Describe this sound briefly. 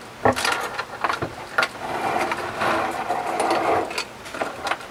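Small hobby servo motor whirring faintly in short bursts as it turns back and forth, correcting to hold its heading while the board is moved, with a few sharp clicks between bursts.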